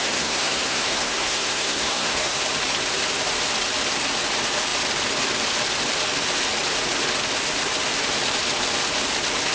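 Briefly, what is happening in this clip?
Steady rush of water pouring down a garden waterfall, an even hiss that does not change.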